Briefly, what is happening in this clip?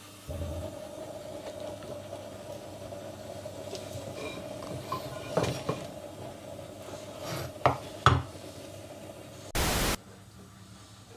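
Kitchen handling sounds: scattered clinks and knocks of utensils and dishes.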